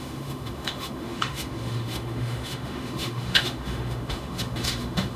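Hands pressing risen bread dough flat on a countertop to knock the air out, the escaping gas giving irregular small pops and clicks.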